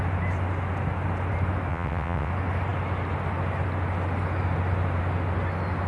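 Fireboat's engines running as a steady low drone across the water, under an even outdoor hiss.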